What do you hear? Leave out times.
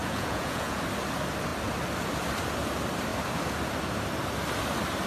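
The Ganges in flood, fast-moving muddy water rushing over the submerged riverbank in a steady, even rush.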